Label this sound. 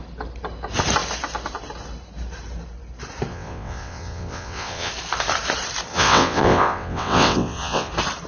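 slime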